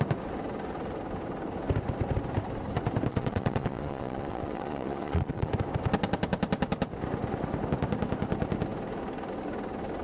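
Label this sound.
helicopter cannon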